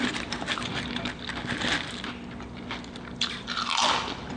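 Close-miked chewing and crunching of potato chips, many small crisp crunches. A louder, brief swishing sound comes about four seconds in.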